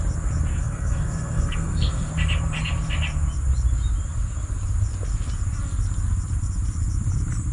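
Insects trilling steadily in a high, pulsing chorus over a low rumble, with a quick run of short chirps about two seconds in.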